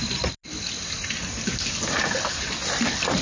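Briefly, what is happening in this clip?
Split bamboo poles knocking and clacking against each other and against the fence as they are handled and set upright.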